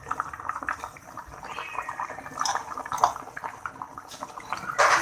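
A pot of fish broth bubbling at the boil, with small pops and liquid sloshing as a utensil works in it. A brief, louder rush of noise comes near the end.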